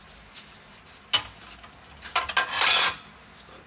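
Tire iron clanking and scraping against a metal wheel rim while a large truck tire's bead is worked over it on a tire-changing machine. A single knock comes about a second in, then a quick cluster of clanks ending in a louder scrape near three seconds in.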